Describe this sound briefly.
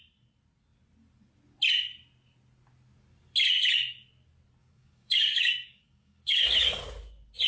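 Budgerigar (budgie) chirping.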